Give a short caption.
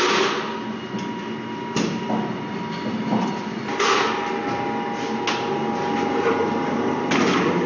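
Daub Slim vacuum dough divider running, its built-in vacuum pump giving a steady hum with a few fixed tones.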